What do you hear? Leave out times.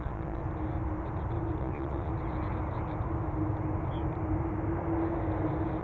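Turbofan engines of an Airbus A300-600ST Beluga running at low power as it rolls slowly along the runway. The sound is a steady distant jet rumble with a constant hum.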